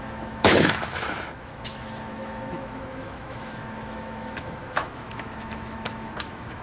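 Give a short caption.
Car sounds.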